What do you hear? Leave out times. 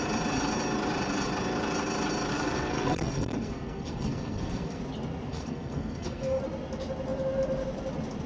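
Tram running on street rails.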